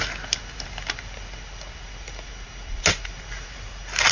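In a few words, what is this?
plastic bag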